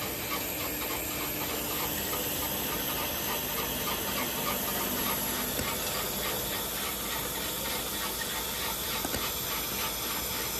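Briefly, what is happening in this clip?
Automatic cap-inserting machine for saliva ejector tubes running: a steady hiss with a fast, even rattle from its vibratory bowl feeder shaking plastic caps and the mechanism fitting caps onto the tubes.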